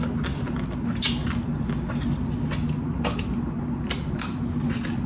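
Close-miked eating of steamed blue crabs: scattered small crisp clicks and snaps as shell is picked apart, with lip smacks from licking fingers. A faint steady hum runs underneath.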